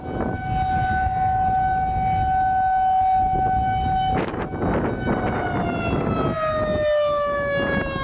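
Federal Signal 2001-SRNB electromechanical warning siren sounding a steady tone, which starts winding down in pitch about five seconds in. Heavy wind noise on the microphone partly drowns it out.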